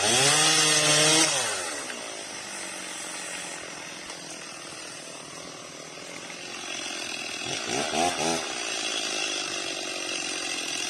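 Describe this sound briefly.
Stihl MS 240 two-stroke chainsaw revving up to full speed in several long bursts as it cuts into a felled coconut palm, dropping back to idle between cuts.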